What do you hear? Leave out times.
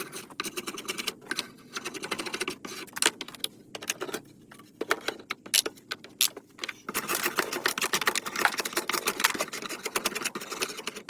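Metal bar clamps clicking and knocking as they are set and tightened.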